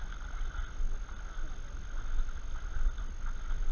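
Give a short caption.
Muffled rumble of lake water sloshing and wind buffeting a camera strapped to the back of a Bernese mountain dog moving through the water, with a faint steady high whine.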